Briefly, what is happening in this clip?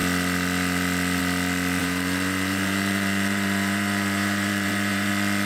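Portable fire pump's engine running loud and steady under load.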